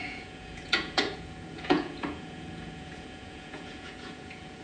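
Sound-lamp holder being pushed back into the optical sound head of a Bauer B 8 B cinema projector: four small clicks and knocks in the first two and a half seconds, then quiet with a faint steady hum.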